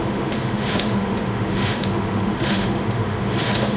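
Chef's knife slicing through a shallot and meeting a wooden cutting board: about five crisp cuts, spaced irregularly about a second apart.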